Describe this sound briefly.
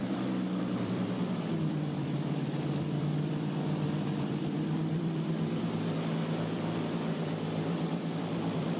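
Airboat engine and its big air propeller running loud and steady while the boat cruises.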